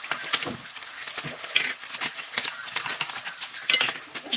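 Eggs frying in oil in a pan, a steady sizzle, with many small clicks and taps as salt is shaken and pepper is ground over them, and two brief louder sounds about two and four seconds in.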